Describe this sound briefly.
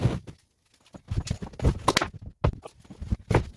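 Footsteps on a concrete floor with irregular knocks and thuds of wooden stud-framed wall panels being handled and stacked onto a trailer.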